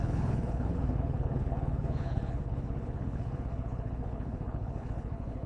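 TVS Apache RTR 200 4V's single-cylinder engine running steadily while riding, a dense pulsing rumble that gets slowly a little quieter.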